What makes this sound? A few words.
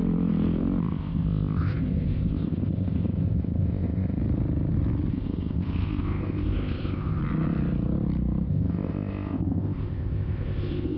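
motorcycle engine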